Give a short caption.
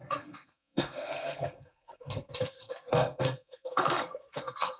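Kitchen handling noises: irregular knocks and clatter of things being picked up and set down.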